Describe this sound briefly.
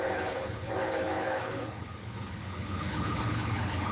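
Norfolk Southern freight train's diesel locomotives rumbling and growing louder as they approach.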